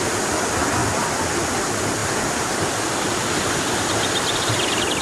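Steady rush of a mountain stream flowing over boulders into a rock pool. Near the end there is a brief, rapid, high-pitched ticking trill.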